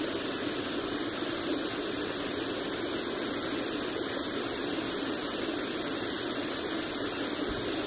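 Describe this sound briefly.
Water rushing steadily over a small weir and churning into the stream pool below.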